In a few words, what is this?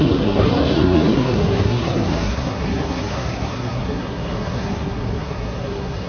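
surf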